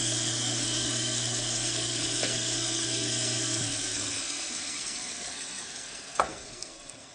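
Surface grinder's fine abrasive belt running against a hardened steel knife blade. About four seconds in, the motor hum stops and the belt winds down, fading away. A single sharp click comes about six and a half seconds in.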